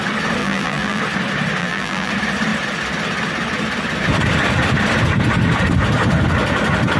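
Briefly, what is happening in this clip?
Matsunichi CS-149 metal-bladed ceiling fan running: a steady whir of its motor and blades.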